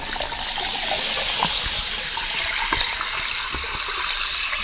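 Steady rushing water: an even, hissing wash of sound that holds level throughout, with a few faint ticks.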